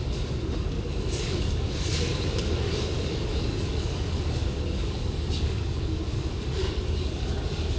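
Metro platform din: a steady low rumble around a standing subway train with its doors open, with faint scuffs and steps of passengers boarding.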